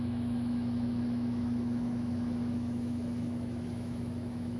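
Steady machine hum: a constant low tone over an even rush of noise, unchanging throughout.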